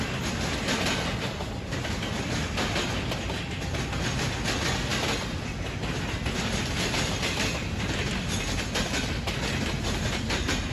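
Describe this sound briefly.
Double-stack intermodal freight train rolling past: a steady rumble of steel wheels on rail from the container well cars, with scattered clicks as the wheels cross rail joints.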